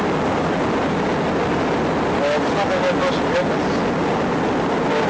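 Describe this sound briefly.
Steady, loud engine and airflow drone of a small aircraft, heard from inside the cabin.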